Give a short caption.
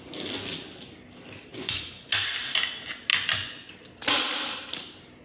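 Fingerboard clacking on a hard countertop and a small metal rail: sharp clacks as the board pops and lands, mixed with short rolling and grinding scrapes, coming irregularly.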